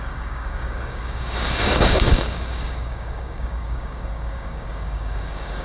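Golf iron (Cobra King Speedzone) swung at a ball: a short swish builds up, then one sharp click as the clubface strikes the ball about one and a half seconds in, a solid strike. Otherwise faint low background noise.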